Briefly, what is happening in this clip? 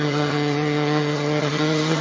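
Portable fire pump engine running steadily at high revs while it drives water through the attack hoses.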